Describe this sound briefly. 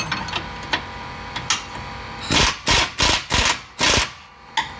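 Air impact wrench with a 21 mm socket tightening the new lower control arm's mounting bolts.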